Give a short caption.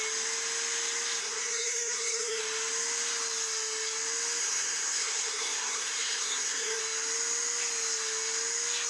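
Vacuum cleaner running steadily, its nozzle worked over a dog's coat.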